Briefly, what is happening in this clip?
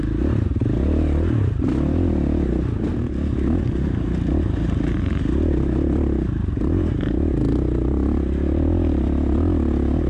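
KTM 450 dirt bike's single-cylinder four-stroke engine running steadily under load on a rocky trail, with small rises and dips in throttle, and stones clattering and scraping under the tyres.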